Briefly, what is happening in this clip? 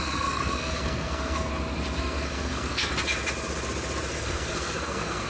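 An engine running steadily with a low, even throb.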